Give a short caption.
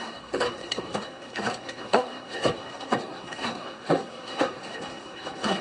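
Miele Touchtronic W3033 front-loading washing machine's drum turning in a wash tumble, with the wet cotton blanket lifting and dropping.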